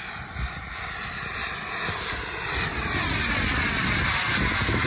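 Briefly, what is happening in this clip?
Jetcentral 90N model turbojet on a Fox 3.5 m glider, its hiss and whine swelling as the model flies past low.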